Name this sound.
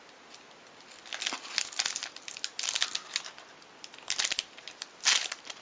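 card pack wrapper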